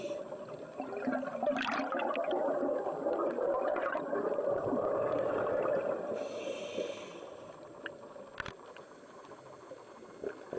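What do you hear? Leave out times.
Scuba diver breathing through a regulator underwater: a short high hiss for each inhalation.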